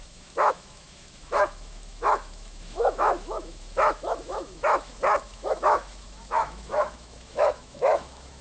Rataje nad Sázavou, Česko - sníh a psi
procházks ve sněhu pod Pirksteinem kolem psů